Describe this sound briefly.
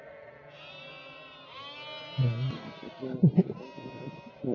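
Newborn Kangal puppies whimpering and squealing in high, wavering cries, several overlapping, with a few short low vocal sounds in between.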